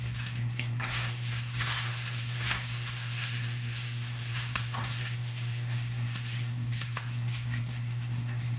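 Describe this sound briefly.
Ground pork sizzling as it fries in a nonstick wok, a steady hiss with scattered small pops and crackles, over a steady low hum.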